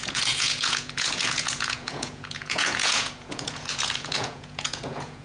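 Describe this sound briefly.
Thin clear plastic wrapper crinkling as fingers work it off a small toy snake figurine.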